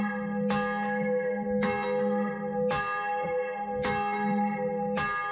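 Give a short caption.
A ring of six church bells, tenor 9 cwt in A♭, rung full circle on wheels and heard close up inside the bell chamber. Strikes follow one another at an even, steady pace, each ringing on into the next so the tones overlap.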